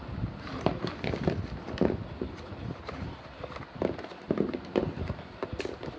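Small plastic paint bottles tipped out of a cardboard box, knocking and clattering against one another and onto a table, with the box being handled. Irregular light knocks, several a second.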